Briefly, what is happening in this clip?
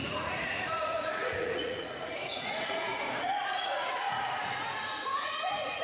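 Live girls' basketball game in a gym: a basketball being dribbled on the hardwood court while players and spectators call out, all echoing in the hall.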